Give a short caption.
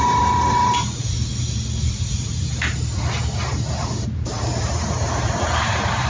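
Iwata airbrush spraying paint: a steady hiss of air over a low hum.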